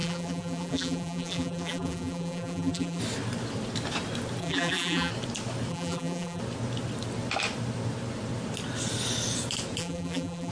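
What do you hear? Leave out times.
Close-up eating sounds of shellfish: intermittent chewing with scattered sharp clicks and taps as mussel shells and food are handled over the plate. A low steady hum runs underneath.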